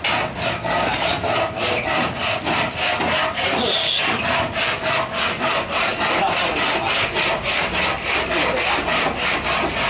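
Hand saw cutting a timber plank: a steady back-and-forth rhythm of saw strokes, about four a second.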